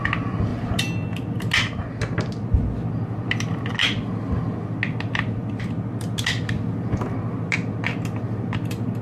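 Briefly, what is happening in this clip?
AAA batteries being pressed one by one into a plastic battery holder, with scattered clicks and taps of the cells snapping against the metal contacts and plastic, and handling noise.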